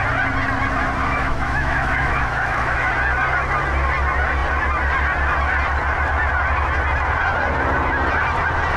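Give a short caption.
A large flock of Canada geese flying overhead, many birds honking at once in a dense, continuous chorus, with a low steady hum underneath.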